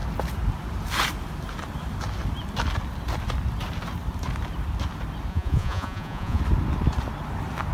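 Footsteps of a person walking on a garden path: irregular sharp steps, roughly one every half second to second, over a steady low rumble.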